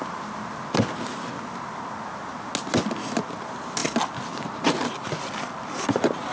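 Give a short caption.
A cardboard box being opened and a pond pump unpacked by hand.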